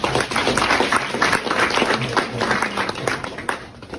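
A small audience applauding, dense hand clapping that dies away near the end.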